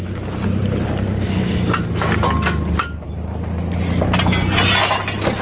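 Scrap metal engine parts (old pistons and piston rings) clinking and clattering in a few irregular bursts as they are rummaged through, over a steady low hum.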